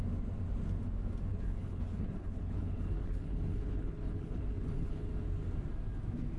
Soundscapes > Urban
Train interior
The room tone of a running train
train, subway, locomotive, ambience, station